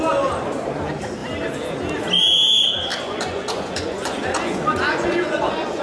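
Arena timing buzzer sounding once, a steady high tone lasting about half a second, marking the end of the first period of a wrestling bout. Voices and shouts in a large hall carry on around it.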